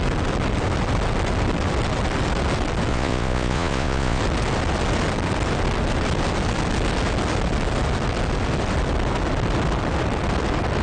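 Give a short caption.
A motorcycle riding at speed, its engine and road noise largely buried under loud, steady wind on the microphone.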